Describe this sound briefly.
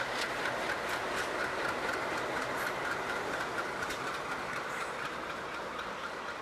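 Twin WDM3A ALCO diesel locomotives running past at close range, their engines giving way to passenger coaches rolling by, wheels clicking over the rail joints.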